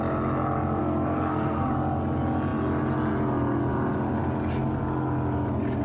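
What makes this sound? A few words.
motorboat engine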